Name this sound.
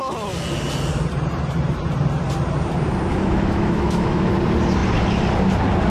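go-kart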